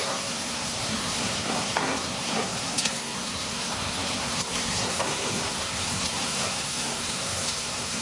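Meat and vegetable stir-fry (cabbage, bean sprouts, carrot) sizzling steadily in several woks over gas burners, turned with long cooking chopsticks, over a steady low hum.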